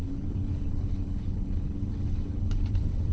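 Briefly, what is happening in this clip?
Cabin noise of a moving car: a loud low rumble of engine and road, with a drone that shifts in pitch a few times and scattered light clicks.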